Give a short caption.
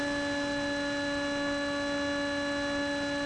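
Radio-controlled model jet's motor and propeller running at a steady pitch during flight, recorded from a camera on the airframe, with rushing wind noise.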